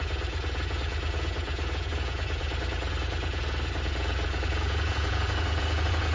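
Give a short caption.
Honda NS250F's two-stroke V-twin engine running at idle, steady.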